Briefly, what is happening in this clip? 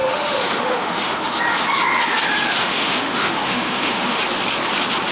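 A gloved hand rubbing oil finish into an olive wood burl and epoxy resin tabletop with a cloth.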